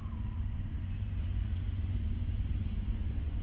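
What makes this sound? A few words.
ambient rumble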